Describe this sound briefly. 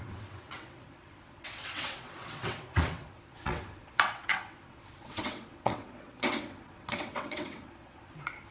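Steel kitchen utensils and dishes clinking and clattering as they are handled: a long run of separate knocks and clanks.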